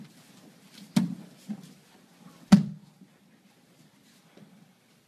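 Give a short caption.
Bodies thudding and slapping onto padded training mats as aikido students are thrown and take breakfalls: three sharp thuds.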